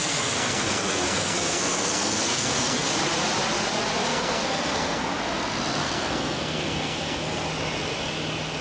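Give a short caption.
Southwest Boeing 737 jet on final approach, engine noise building as it nears and passing low overhead.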